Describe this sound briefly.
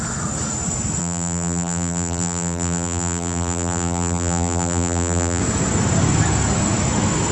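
Steady insect drone over a low, even hum.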